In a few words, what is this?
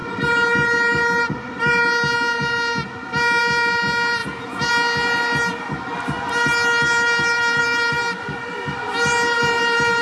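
horn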